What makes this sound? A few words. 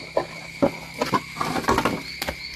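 insects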